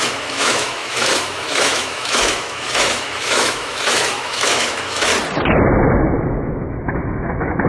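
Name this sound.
toy car track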